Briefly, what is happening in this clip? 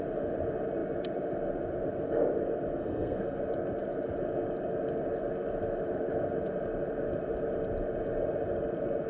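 Underwater sound of a shallow winter sea: a steady, muffled rush of moving water with scattered faint clicks and ticks.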